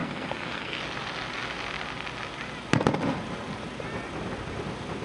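Aerial fireworks going off: a sharp bang right at the start and another about three seconds in, with a crackling hiss from the spreading sparks in between.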